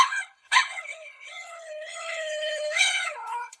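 Alaskan Klee Kai complaining loudly while being towel-dried: two short yips, then one long, high whining howl that lifts briefly near the end and drops away, the dog's 'talking' protest at being dried.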